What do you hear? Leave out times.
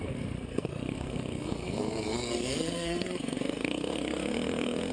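Dirt bike engine heard on board while riding a motocross track, its pitch rising and falling again and again as the throttle opens and closes.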